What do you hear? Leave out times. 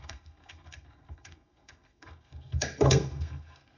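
Small screwdriver driving screws into the plastic body of a 1/18-scale RC truck by hand, snugged gently because the screws are plastic into plastic, with light irregular clicks and taps as the hard plastic shell is held and turned.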